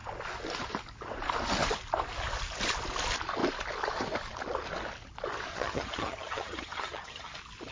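Footsteps wading through shallow swamp water and mud, with irregular splashing and sloshing as each leg moves.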